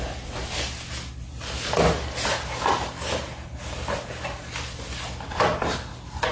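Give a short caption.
Tissue paper rustling and crinkling while a cardboard box is handled and its flaps pulled open, with a few sharper knocks of the cardboard.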